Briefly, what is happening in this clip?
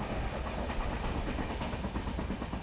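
LHB passenger coach running at speed, its wheels clattering on the rails with clusters of sharp knocks, heard from beside the coach. The knocks are the flat-wheel sound the uploader names for this run.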